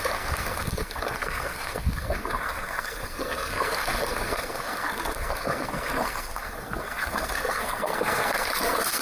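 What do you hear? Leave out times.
Dogs splashing as they run through shallow seawater, their paws slapping the water in quick, irregular splashes.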